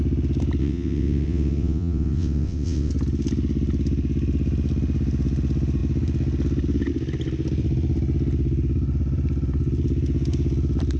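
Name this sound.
ATV engine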